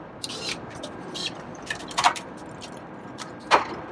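A few short metallic clicks and rattles from a road bike's drivetrain as the front shifter is worked and the chain drops onto the small chainring. The last is the loudest.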